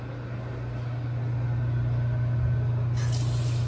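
Water running from a bathroom faucet into a sink, over a steady low hum; the splashing turns brighter and hissier near the end.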